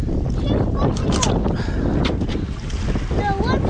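Wind buffeting the microphone over water sloshing against a small boat's hull, a loud low rumbling noise, with a few sharp clicks about a second in.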